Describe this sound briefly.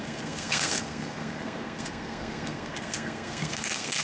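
A PVC pipe being forced down through stacked dry floral foam rounds, making scratchy crunching and crackling.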